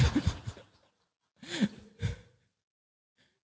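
Laughter after a joke: a quick run of short "ha" pulses that dies away about half a second in, then two short breathy vocal sounds about one and a half seconds in.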